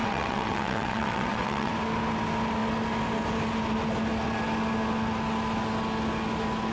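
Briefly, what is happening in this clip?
JR 185 series electric train heard from inside its motor car, running at a steady speed: the MT54 DC traction motors and gearing give a growling hum made of several held tones over continuous wheel-on-rail noise.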